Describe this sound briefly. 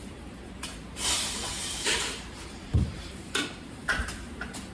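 Window squeegee and scrubber working a sliding glass door: a series of short, scattered wiping and scraping strokes on the glass.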